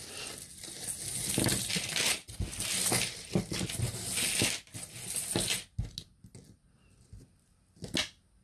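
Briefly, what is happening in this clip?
Costume jewelry (metal chains, beads and pendants) clinking and rattling as it is rummaged through and sorted by hand.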